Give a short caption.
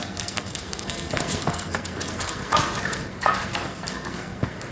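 A Shih Tzu puppy pawing and mouthing a plastic water bottle on a hardwood floor.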